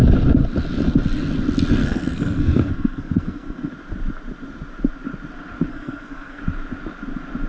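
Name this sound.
wind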